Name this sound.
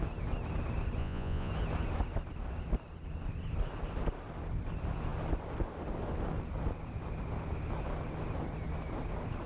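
motorboat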